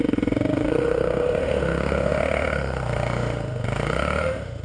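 Dirt bike engine revving up and down under throttle, then dropping back to a lower idle near the end.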